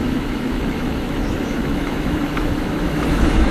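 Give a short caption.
A vehicle's motor hums while it is ridden along a street. The hum rises a little in pitch.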